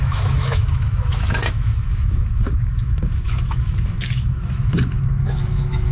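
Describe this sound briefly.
Water poured from a container and splashing onto stony ground in short spells, with a few sharp knocks and clinks of pots and containers, over a steady low background rumble.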